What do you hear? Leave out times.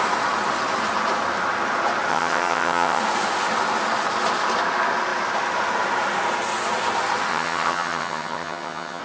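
Steady city street traffic noise.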